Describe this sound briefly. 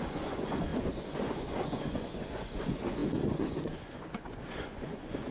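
A fat bike being ridden.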